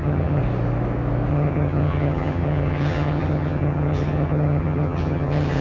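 A steady low hum over quiet room noise, with a faint click about three and a half seconds in.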